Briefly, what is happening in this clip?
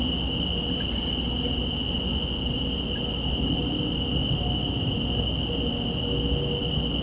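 Crickets calling in a steady night chorus, a continuous high-pitched trill that starts after a brief silence, over a low background hiss.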